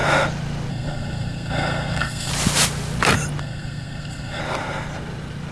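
A woman breathing in a few soft, shaky breaths a second or two apart, over a steady low hum. A sharp click comes right at the start and a louder one about two and a half seconds in.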